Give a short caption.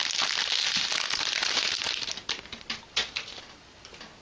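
Foil wrapper of a Yu-Gi-Oh booster pack crinkling as it is torn open and the cards are pulled out.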